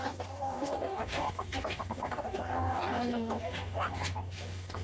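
Superlock gamefowl chickens clucking in short repeated calls, with one longer drawn-out call about three seconds in.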